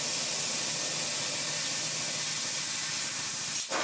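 An air compressor's 16-horsepower gasoline engine runs under a steady loud hiss of air. About four seconds in, the compressed-air pumpkin cannon fires with a sudden, very loud blast of air from the barrel.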